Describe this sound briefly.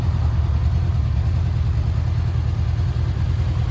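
Honda VFR800F's V4 engine idling steadily in neutral.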